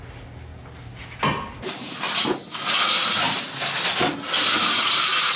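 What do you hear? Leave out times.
Repeated metal clanks, knocks and rattles of tools and steel parts as an LS V8 and transmission are worked into the engine bay and the mount studs are coaxed into the subframe.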